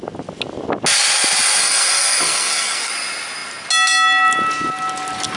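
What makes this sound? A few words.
tram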